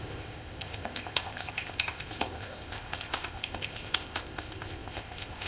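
Chopsticks stirring egg and flour batter in a stainless steel mixing bowl, the sticks tapping and scraping against the bowl in quick, irregular clicks from about half a second in.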